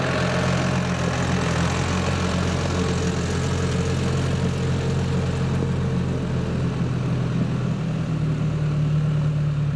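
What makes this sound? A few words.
car engine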